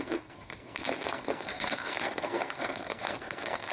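Crinkling of a plastic snack bag of habanero ring chips being handled, a run of quick crackles starting about a second in.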